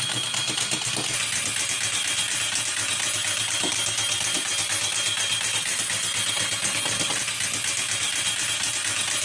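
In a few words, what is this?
toy robot motor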